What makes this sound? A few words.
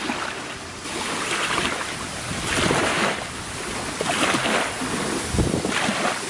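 waves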